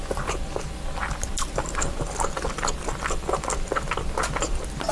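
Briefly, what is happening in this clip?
Close-miked mouth sounds of eating: chewing and smacking on Chinese glass noodles and seafood from a bowl of spicy jjamppong ramyeon, many small wet clicks.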